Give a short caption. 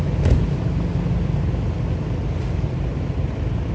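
Steady low rumble of wind buffeting the microphone.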